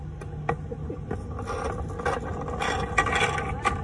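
Wheels of a pushed chair rolling over an asphalt road, rattling and scraping with many irregular clicks, growing louder in the second half.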